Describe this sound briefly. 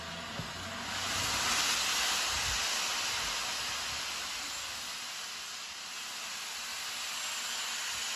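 A steam locomotive letting off steam.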